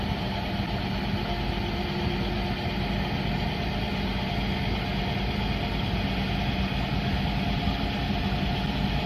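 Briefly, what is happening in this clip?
Washing machine drum on its spin cycle, heard from inside the drum: a steady hum and rumble that rises slowly in pitch and gets louder as the spin speeds up from about 600 toward 750 rpm.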